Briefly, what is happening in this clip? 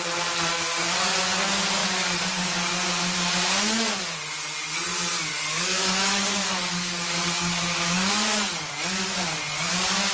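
Large hexacopter hovering: its six electric motors, run by Castle Creations Phoenix Edge 100 speed controllers, and propellers make a loud, steady buzzing hum.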